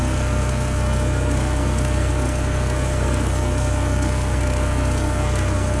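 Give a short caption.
Boat's outboard motor running steadily at an even speed, with water rushing along the hull.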